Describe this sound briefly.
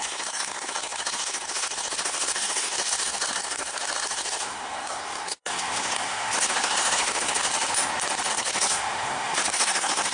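Rapid hammer blows on a steel gauntlet plate being shaped over an anvil horn, a quick run of metal-on-metal strikes.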